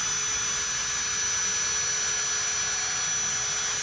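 Handheld electric drill running at one steady speed, a thin high whine over a loud hiss.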